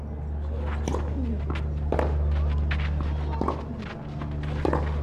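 Sharp knocks of a tennis ball on a clay court, about one every second or so, over a steady low hum. A short wavering high-pitched call is heard at the very start.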